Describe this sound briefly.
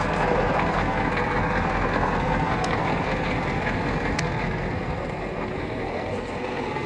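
Ford F-350 tow truck's diesel engine idling steadily.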